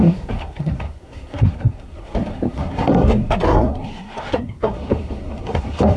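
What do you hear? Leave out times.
Irregular wooden knocks and thuds of butternut squash and other produce being set down on wooden shelves in a small wood-lined cold cellar, with short pauses between placements.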